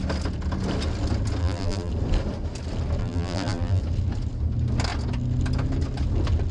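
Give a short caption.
Inside the cabin of a 2002 Subaru WRX driven hard on gravel: the turbocharged flat-four engine rising in pitch and dropping again over and over through the gears, under a continuous clatter of gravel spraying against the underside and wheel wells, with many sharp stone hits.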